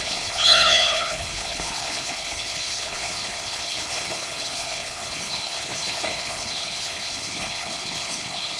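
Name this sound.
cat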